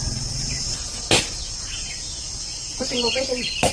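Two sharp cracks about two and a half seconds apart, a coconut being struck against a stone to break it open. Insects shrill steadily in the background.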